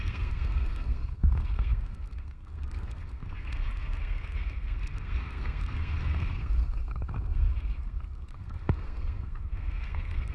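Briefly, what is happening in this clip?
Wind buffeting the microphone of a camera carried while snowboarding through powder.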